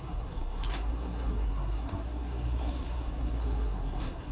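Car running along a street, heard from inside the cabin: a steady low engine and road rumble, with two short sharp clicks, about a second in and near the end.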